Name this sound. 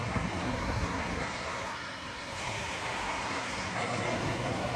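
electric locomotive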